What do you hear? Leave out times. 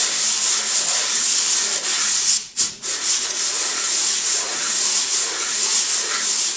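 Carburetor throttle body being rubbed across sandpaper on a flat table saw top, lapping its bowl gasket surface flat.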